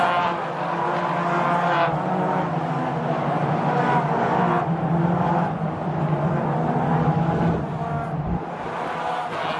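Toyota 86 race cars' 2.0-litre flat-four engines running hard as several cars pass one after another on the circuit, their engine notes overlapping and changing pitch every couple of seconds.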